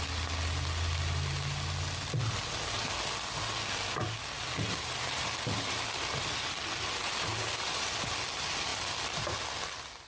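Brussels sprouts and shredded vegetables sizzling steadily in a hot pan while being stirred with a spatula, which taps the pan a few times. The sizzle cuts off suddenly near the end.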